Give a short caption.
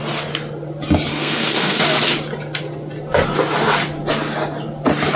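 Router box and packaging being handled and unpacked: irregular rustling, tearing and crinkling of plastic and cardboard with scattered clicks and knocks, over a faint steady hum.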